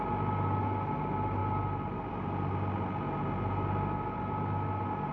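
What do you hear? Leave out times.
New Holland 480 tractor's diesel engine running steadily under load, driving a wheat thresher: a low engine hum under a steady high whine from the spinning thresher.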